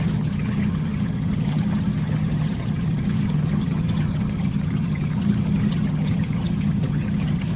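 40 hp outboard motor running steadily at trolling speed, a constant low hum, with water washing along the boat's hull.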